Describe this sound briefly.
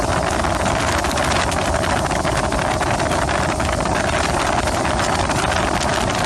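Baja Sidewinder speedboat's 5.7-litre 350 Mag V8 running under way, mixed with wind rushing over the microphone and water rushing past the hull.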